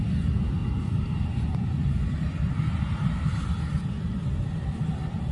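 Cessna Citation business jet's twin rear-mounted turbofans running as it taxis on the runway: a steady low rumble with a faint engine hum above it.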